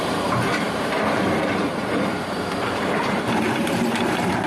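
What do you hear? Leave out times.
Kobelco hydraulic excavator digging in rock and gravel: the machine runs steadily while its steel bucket scrapes and knocks against the stone, giving many irregular clanks and crunches.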